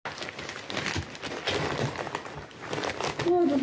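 Newspaper crumpling and rustling as it is handled, a long run of small crackles.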